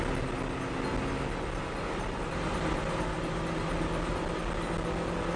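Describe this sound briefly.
Car engine and road noise heard from inside the cabin at highway speed.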